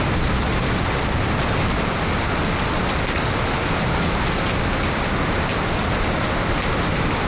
Sec., Yuanshan Rd., Datong Township - Small village
Rainy Day, Thunderstorm, Small village, Traffic Sound, At the roadside
Sony PCM D50+ Soundman OKM II
Datong Township, Yilan County, Taiwan